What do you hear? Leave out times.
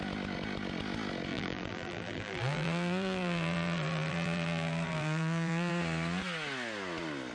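Stihl MS 661 C two-stroke chainsaw revving up and down and bucking through a log, its pitch dropping under load while cutting.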